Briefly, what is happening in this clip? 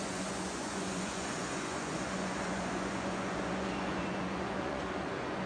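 R62A New York City Subway train pulling into the station and slowing to a stop: a steady rumble of wheels on rail with a low steady hum.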